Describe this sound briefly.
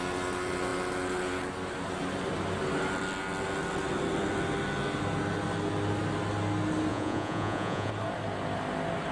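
A motor vehicle's engine running with a steady hum whose pitch shifts slowly, over street noise and voices.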